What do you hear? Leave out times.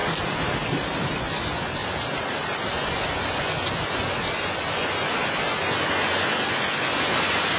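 Steady heavy rain falling on the street, a dense, even hiss of rain on hard surfaces.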